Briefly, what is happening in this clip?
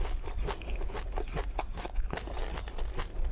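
Close-up chewing of yogurt coated in mixed seeds, with many quick, irregular crunches and crackles as the seeds break.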